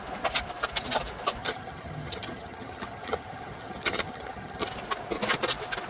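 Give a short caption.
Irregular light clicks and clinks of sheet-metal cabinet panels being handled and fitted, over a faint steady tone.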